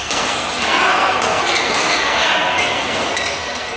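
Badminton rackets striking shuttlecocks: several short, sharp hits a second or so apart, ringing in a large hall.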